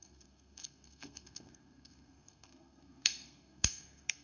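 Handling noise from a smartphone being turned over in the hands: a few faint ticks and rustles, then three sharp clicks about three seconds in, roughly half a second apart, the last one softer.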